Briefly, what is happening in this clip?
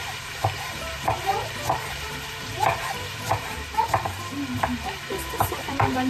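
Santoku knife chopping fresh coriander on a bamboo cutting board: a dozen or so irregular knocks of the blade on the wood. Chicken frying in a pan sizzles faintly underneath.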